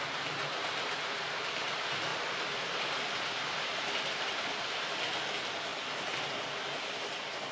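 H0-scale model train running on the layout's track, a steady rushing noise.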